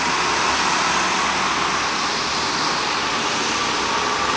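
Several go-kart engines running together as the karts lap an indoor track, a steady drone with the hall's echo around it.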